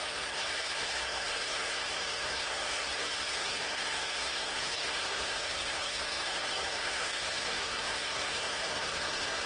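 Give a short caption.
Pressure washer running, spraying through a water-broom attachment onto concrete: a steady hiss of water over the machine's hum.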